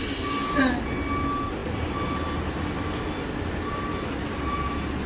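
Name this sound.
reversing alarm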